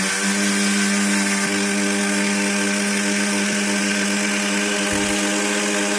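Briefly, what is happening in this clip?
Electric mixer grinder with a stainless steel jar running at speed, blending a liquid juice mix.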